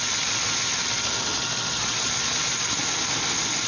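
A small LEGO electric motor running slowly on power pulsed to it by a modulator's rapidly opening and closing switches, making a really weird little whining sound over a steady mechanical whir.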